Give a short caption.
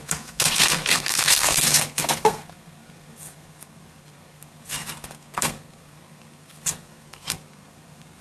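Trading cards being handled.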